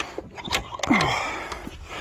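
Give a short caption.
Metal chain latch on a wooden field gate clinking and rattling as it is handled, with irregular knocks.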